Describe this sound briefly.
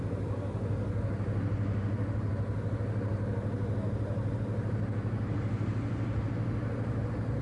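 Diamond DA40 light aircraft's piston engine and propeller droning steadily in flight, heard inside the cabin: a strong low hum with a hiss of rushing air above it.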